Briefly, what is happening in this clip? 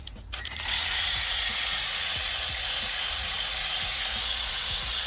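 A few light clicks of tools being handled.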